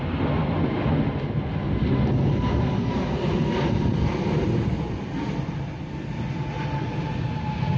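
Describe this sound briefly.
Jet airliner passing low overhead, its engines making a loud, steady noise with a whine that slowly falls in pitch.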